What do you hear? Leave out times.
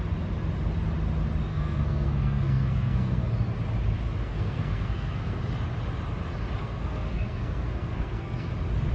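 Airbus A330 airliner on final approach, its jet engines giving a steady rumble.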